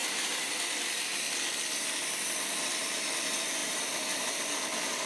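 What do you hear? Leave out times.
Angle grinder cutting through metal, a rounded-off bolt that could not be removed, running as one steady grinding noise.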